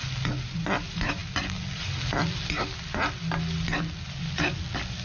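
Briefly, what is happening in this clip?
Metal ladle scraping and clinking against an aluminium wok in irregular sharp strokes while stirring garlic, onion and turmeric frying in oil, with a steady sizzle underneath.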